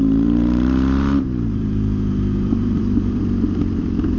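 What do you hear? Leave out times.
Triumph Thruxton's parallel-twin engine pulling away and accelerating, its revs climbing and dropping with each gear change, several times.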